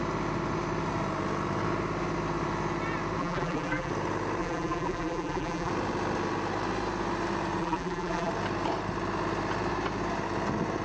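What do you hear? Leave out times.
Deutz-Fahr tractor's diesel engine running at a steady speed while it powers a rear-mounted backhoe digging soil.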